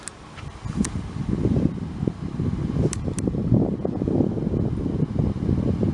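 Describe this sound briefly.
Wind buffeting the microphone.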